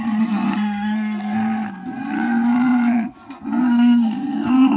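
Dromedary camel groaning: two long, low, steady calls with a rattling gurgle in them, the first about three seconds long, the second following after a short break.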